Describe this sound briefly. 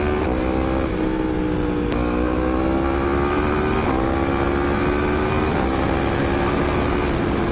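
2019 Yamaha MT-10's crossplane inline-four engine running under load at highway speed, about 120 to 135 km/h, its note holding fairly steady with small rises and dips. A steady low wind rumble lies underneath.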